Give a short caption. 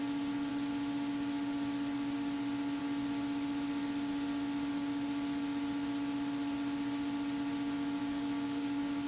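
Steady low hum with a stack of faint overtones and a light hiss on the Beechcraft Bonanza A36's cockpit audio feed, the engine itself barely coming through.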